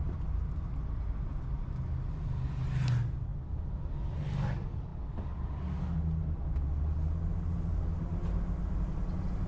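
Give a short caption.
An RV on the move: a steady low rumble of engine and road noise.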